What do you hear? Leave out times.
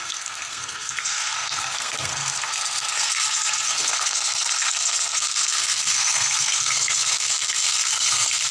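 Yoghurt-marinated chicken pieces sizzling as they fry in hot oil and ghee in a nonstick wok.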